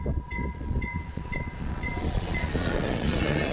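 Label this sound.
passenger train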